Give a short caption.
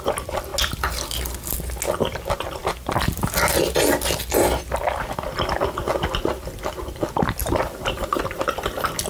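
Close-miked eating of grilled beef large intestine (daechang): biting, crunching and wet chewing.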